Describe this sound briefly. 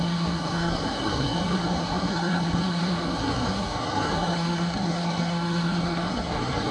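Carrier 30GX screw chiller running.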